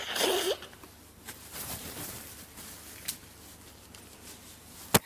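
A man's short, breathy vocal breath with a wavering pitch at the start, then a low steady hum with a few faint ticks. A single sharp click about five seconds in is the loudest sound.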